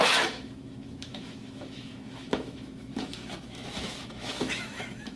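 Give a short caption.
Machete blade drawn and scraped.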